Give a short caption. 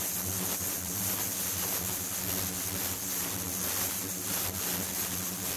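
Ultrasonic tank running with the water in it agitated: a steady hiss of churning, cavitating water over a low hum, with two high-pitched whining tones held throughout.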